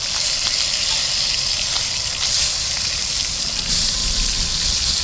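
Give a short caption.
Brown trout and cutthroat trout fillets frying in butter in a cast-iron skillet: a steady high sizzling hiss with scattered small crackles.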